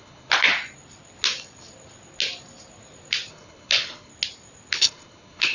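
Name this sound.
hand taps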